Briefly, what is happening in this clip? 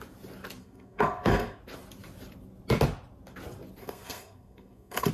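Plastic-packaged groceries being handled and set down on a kitchen counter: crinkling plastic and a few knocks.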